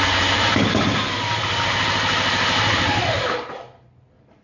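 Ducati 350 engine being spun over by an electric roller starter under the rear wheel, a loud steady run with a whine over it, which winds down and stops about three and a half seconds in.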